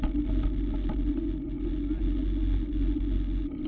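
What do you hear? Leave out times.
Steady wind rumble on the microphone of a camera riding on a mountain bike, mixed with tyre and drivetrain noise on a paved road.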